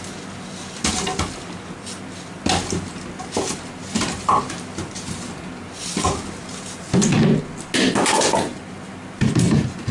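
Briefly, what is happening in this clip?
Split firewood logs sliding out of a plastic pipe chute and dropping onto a concrete floor and onto each other, a long series of wooden knocks and clatters, often several in quick succession.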